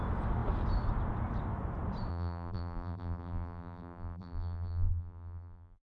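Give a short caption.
Steam train hauled by Bulleid Battle of Britain class pacific 34067 Tangmere pulling away, its steady rumble slowly fading.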